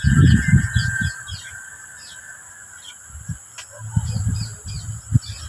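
Wind buffeting the microphone in two spells of low rumbling gusts. Behind it, small birds chirp and a steady high insect drone carries on.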